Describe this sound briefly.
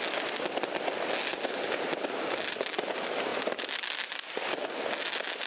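Aerial fireworks display: shells bursting overhead in a dense, unbroken run of bangs and crackling.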